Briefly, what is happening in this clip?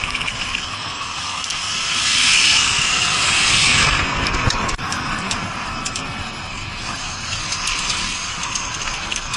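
Wind and road noise from a moving bicycle.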